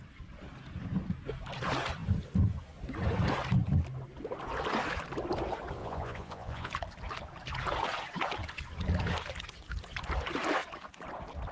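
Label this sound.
water splashing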